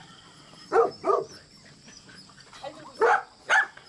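A dog barking: seven short barks in twos and threes.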